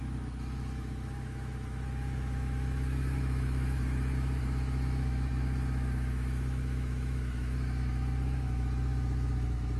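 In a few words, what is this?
motorcycle engine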